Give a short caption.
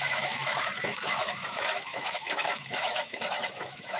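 Sliced shallots sautéing in hot cooking oil in a wok: a steady crackling sizzle, with a metal spatula stirring them now and then.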